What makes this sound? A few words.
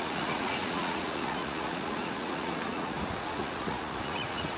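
ocean surf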